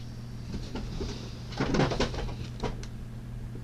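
A cat knocking a boxed Funko Pop vinyl figure off a shelf: a short clatter of knocks about two seconds in, followed by a few lighter knocks.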